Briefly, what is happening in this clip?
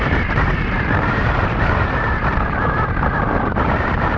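Airflow rushing over the microphone of a camera mounted on a Falcon 4 hang glider in flight, a heavy steady wind roar.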